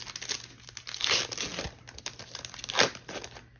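Foil wrapper of a Magic: The Gathering booster pack crinkling as it is torn open and handled, a dense crackle with its loudest bursts about a second in and again about two and a half seconds in.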